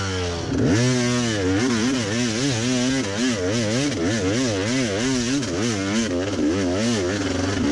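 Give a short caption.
Enduro dirt bike engine running under constantly changing throttle.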